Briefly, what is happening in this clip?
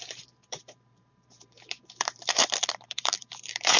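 Foil wrappers of 2019 Panini Certified football card packs being torn open and crinkled by hand, in three long bouts of tearing and crumpling with short pauses between.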